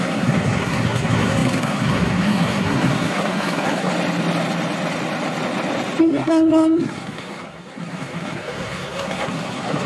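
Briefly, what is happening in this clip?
Rail cart running along the track with a steady engine and wheel noise.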